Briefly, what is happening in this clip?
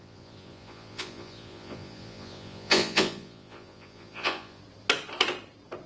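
MAC click-type torque wrench being pulled on leaf-spring U-bolt nuts at a 130 ft-lb setting: a string of sharp metallic clicks from the wrench and its ratchet head, about nine in all, some in quick pairs.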